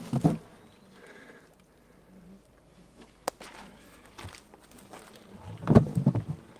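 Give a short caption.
Bark peeling and log handling on wet forest ground: scattered cracks, knocks and crackling.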